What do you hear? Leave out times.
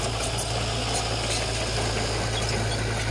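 Diesel engine of heavy construction equipment running steadily under work.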